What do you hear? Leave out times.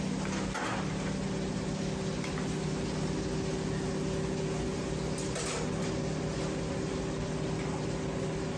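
Steady low hum of kitchen equipment, with a few sharp clicks and knocks of utensils against pans and containers.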